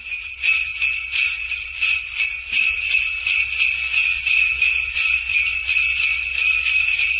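Sleigh bells jingling on their own, shaken in a steady, even rhythm.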